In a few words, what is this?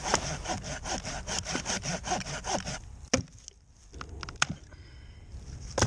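hand saw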